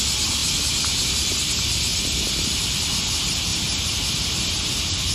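Steady outdoor background noise: an even high hiss over a low rumble, with no distinct sounds standing out.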